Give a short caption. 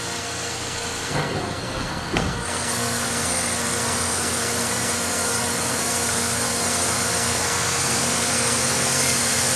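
CNC mill running a light test pass with an end mill around the top of a Toyota G16E three-cylinder block, tracing the outer edge of the coolant jacket: steady machine noise with a high spindle whine and a low hum.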